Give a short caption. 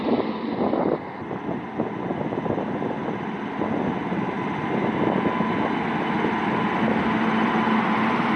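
Indian Railways WAP-7 three-phase electric locomotive pulling out and passing close.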